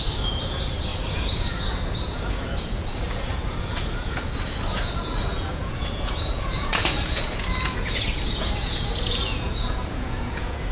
Soundscapes > Nature
Recorded that sound by myself with Recorder H1 Essential